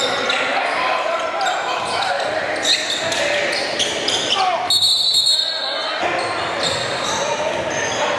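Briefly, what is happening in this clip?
Live basketball game sound in a gymnasium: a basketball dribbling on the hardwood court amid crowd chatter and players' voices, echoing in the large hall.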